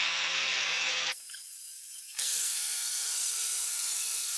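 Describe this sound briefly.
Power-tool-driven rotary wire brush scouring the steel headstock adapter, a steady harsh whirring rasp.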